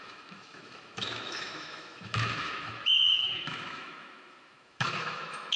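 Volleyball being struck about five times in a sports hall: sharp smacks, each followed by a long echo round the hall, with high squeaks that are likely shoes on the court floor. The sound dies away to silence a little before the last two hits.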